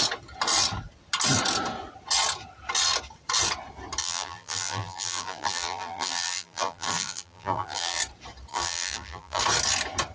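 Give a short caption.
Ratchet wrench clicking as it works loose a spring-loaded 10 mm bolt on an exhaust flange at the catalytic converter.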